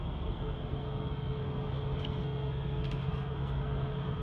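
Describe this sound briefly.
Steady road and engine noise inside a car cruising on a highway, with a constant low hum running under the tyre and wind noise.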